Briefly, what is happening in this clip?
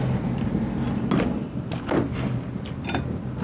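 Spoons clinking and scraping against plates at a meal: a handful of separate clinks.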